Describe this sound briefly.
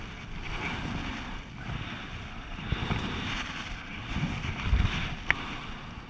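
Wind rushing over a helmet camera's microphone during a descent under an open parachute canopy. It buffets unevenly.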